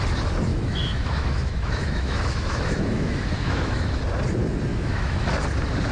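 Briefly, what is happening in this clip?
Wind rushing over the camera microphone and tyres crunching on gravel as a downhill mountain bike descends at speed, with a constant clatter of knocks from the bike over rough ground.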